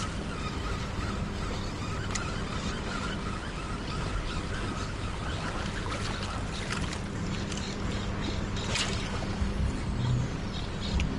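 A boat's motor running with a steady low hum under a wash of water and wind noise, and two short sharp clicks.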